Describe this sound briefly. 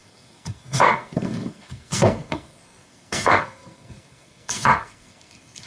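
Chef's knife cutting through an apple and striking a wooden cutting board.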